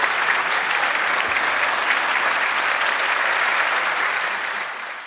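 Audience applauding: dense, even clapping that fades out near the end.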